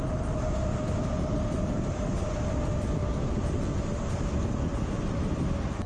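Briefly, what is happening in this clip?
Wind rush and tyre rumble from a Wired Cruiser e-bike ridden fast on asphalt, loud and steady.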